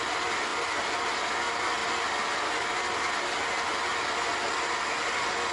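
Electric stand mixer running steadily, its flat beater turning through cream cheese and sugar in a stainless steel bowl: a loud, even motor whir.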